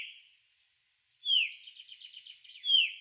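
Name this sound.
chaffinch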